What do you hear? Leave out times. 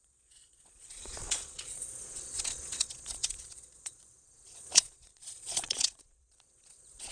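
Rustling handling noise and scattered sharp metallic clicks and rattles from a tape measure being carried with its blade pulled out.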